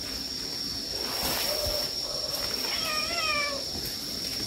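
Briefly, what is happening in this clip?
A cat meows faintly a few times.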